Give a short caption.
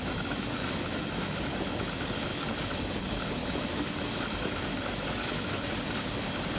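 Freight train rolling along at speed, heard from on board: a loud, steady rolling noise of the cars running on the rails.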